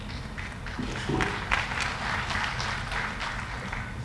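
Scattered audience clapping in a hall, starting about a second in and fading away near the end.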